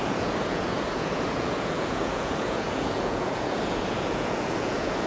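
Steady rush of river water, an even noise that does not change or break.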